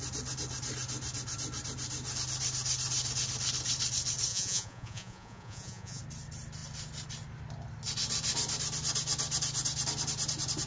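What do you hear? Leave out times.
Sandpaper rubbed by hand along a steel KA-BAR knife blade in quick back-and-forth strokes, a steady scratchy hiss.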